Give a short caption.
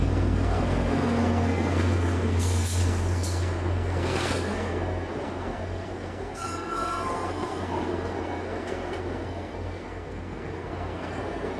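VIA Rail passenger train hauled by F40PH diesel locomotives passing.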